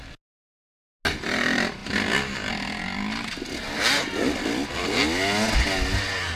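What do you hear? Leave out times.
KTM XC-W 250 two-stroke dirt bike engine, revving up and down again and again as the bike is ridden hard over rough ground, with clatter from the bike.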